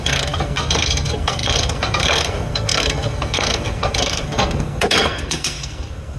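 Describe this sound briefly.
Hand ratchet wrench clicking rapidly as it backs the castle nut off the upper ball joint stud of the front suspension.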